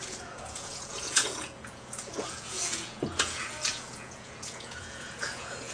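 Close-up eating sounds: wet slurping and chewing of noodles and soup, with a few sharp clicks of a fork against a dish and a quick run of short wet sounds near the end, over a steady low hum.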